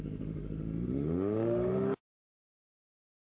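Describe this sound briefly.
Kawasaki Z900 inline-four through an Akrapovic slip-on exhaust, revving in rises and falls with two quick throttle blips, each a sharp rise and fall in pitch.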